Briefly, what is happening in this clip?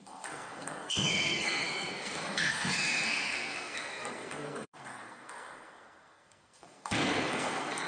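Table tennis doubles rally.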